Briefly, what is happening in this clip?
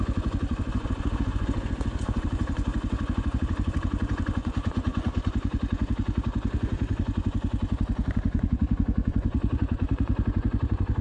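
Single-cylinder four-stroke dirt bike engine running steadily while riding.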